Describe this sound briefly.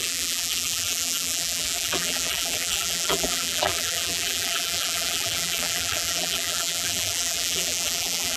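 Food sizzling steadily in a steel cooking pot on the stove, with a few sharp clicks scattered through.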